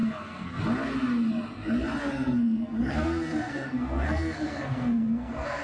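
Yamaha R15 V3's 155 cc single-cylinder engine being revved repeatedly with throttle blips, the revs rising and falling about once a second. It keeps running without stalling, the sign that the throttle body, clogged with black gunk that spoiled the air-fuel mixture, has been cleaned.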